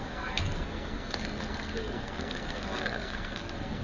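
Thin plastic water bottle crackling and clicking as its cap is twisted off and the bottle is crushed while the water is gulped down in one go. Faint voices sit in the background.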